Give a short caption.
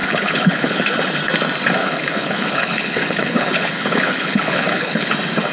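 Underwater ambience on a rocky reef: a steady crackle of many small, irregular clicks.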